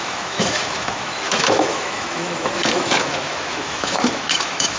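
Irregular sharp knocks and gritty scrapes of packed moulding sand being broken away from a freshly poured metal casting in its sand mold. They come in a few clusters, a quicker run of knocks near the end.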